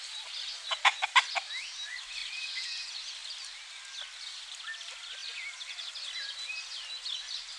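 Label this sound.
chicken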